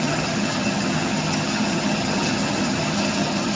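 Steady background hum and hiss, even throughout with no distinct events.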